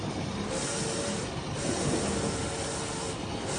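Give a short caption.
Steam train running on the rails, heard from inside a passenger compartment: a steady rumble and rattle.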